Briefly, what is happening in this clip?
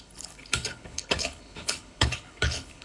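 A person chewing chicken rica-rica eaten by hand, with many short, irregular wet mouth clicks and smacks.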